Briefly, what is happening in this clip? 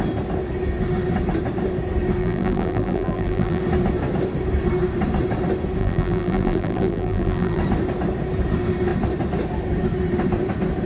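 Tank cars of a freight oil train rolling past close by: steel wheels on rail give a steady rumble with a constant ringing tone.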